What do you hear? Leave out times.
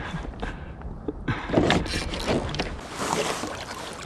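Water lapping against a kayak hull with a low wind rumble on the microphone, and scattered knocks and scrapes from hands working a bent jigging rod and spinning reel while playing a fish.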